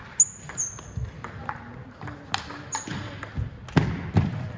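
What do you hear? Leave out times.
Table tennis rally: a plastic table tennis ball clicking off the rackets and table in quick succession, some hits ringing with a short high ping, echoing in a large hall.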